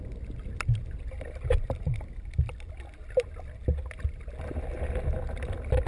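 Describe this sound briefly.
Water heard underwater through a GoPro Hero 2's sealed housing: a low muffled rumble with scattered knocks.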